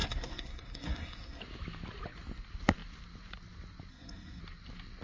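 Wind noise on the microphone over light water lapping around a kayak, with a couple of sharp knocks, one just after the start and a louder one about two and a half seconds in.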